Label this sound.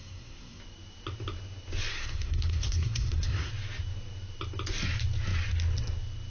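keyboard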